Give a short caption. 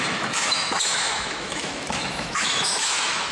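Ball hockey play in a large echoing hall: sticks and ball knocking, with short high squeaks of shoes on the floor over a steady wash of noise.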